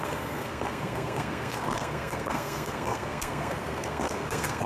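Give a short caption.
Close-miked chewing and biting of steamed yellow stingray with its soft, chewable cartilage bones: irregular wet mouth clicks and small crunches over a low steady hum.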